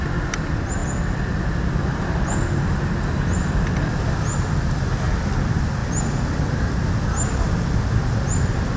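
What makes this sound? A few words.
traffic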